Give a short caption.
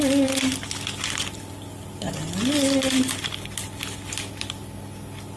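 Hands laying salami slices and shredded cheese on a pizza base on baking paper: light taps and paper crinkling.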